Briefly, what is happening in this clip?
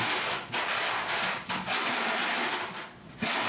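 Empty plastic jug pushed and dragged across a vinyl tile floor by a puppy: a hollow scraping clatter in long bursts with brief lulls between them.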